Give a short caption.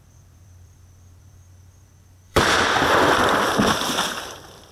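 .45-70 rifle shot hitting a water-filled plastic 5-gallon bucket.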